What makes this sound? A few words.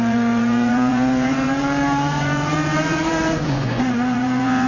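race car engine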